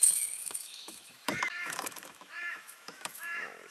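A bird calling in three short bursts about a second apart, each a quick run of arched notes, with light clicks and knocks of handling between them.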